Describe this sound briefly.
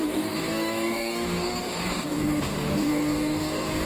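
Porsche 911 GT3 Cup flat-six racing engine heard from inside the cockpit, accelerating hard through the gears, its pitch climbing and dropping back at each upshift.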